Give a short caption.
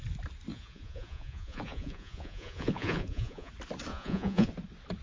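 Water slapping and knocking against the hull of a jet ski, over a rough, uneven low rumble.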